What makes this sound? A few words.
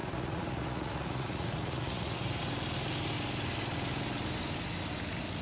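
tractor engine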